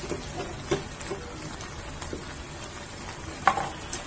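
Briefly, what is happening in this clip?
Pan of cauliflower curry sizzling faintly while it is stirred with a spatula.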